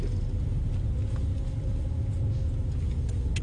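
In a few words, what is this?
car interior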